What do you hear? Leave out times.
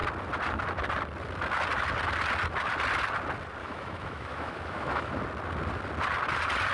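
Wind buffeting the microphone of a moving motorcycle, over its small engine running.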